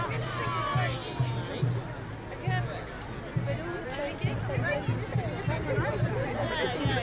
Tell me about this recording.
This is the sound of the crowd from one listening place within the Woman's March 21st January, 2017. Recorded with binaural microphones. You can hear helicopters, drums, chat, chants, and me admitting that though I don't like crowds sometimes you have to brave them anyway.